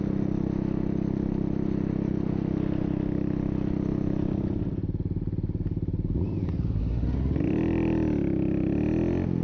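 The 125cc engine of a 2003 Baimo Renegade V125 custom cruiser running steadily under way. Between about seven and a half and nine seconds in, the engine note dips in pitch and climbs back up.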